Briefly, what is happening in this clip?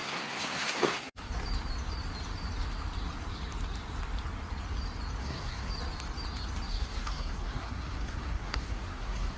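Rushing water of a rocky waterfall and stream.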